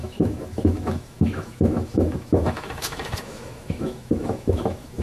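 A flat scraper laying cold wax and oil paint onto a rigid painting panel: a run of short taps and dabs, the firmest about one and a half seconds in, with a brief scraping swish about halfway through.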